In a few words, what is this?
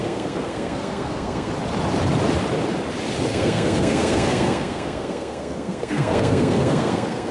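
sea waves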